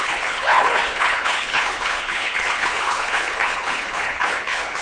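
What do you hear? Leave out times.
Concert audience applauding: a dense, steady patter of many hands clapping, with a few brief pitched calls rising out of the crowd.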